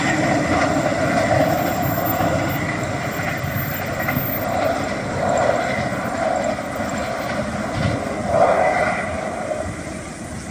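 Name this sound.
passenger train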